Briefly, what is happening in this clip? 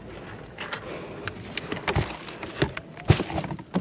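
Groceries and plastic baskets being handled in a car's cargo area: scattered knocks and clatters.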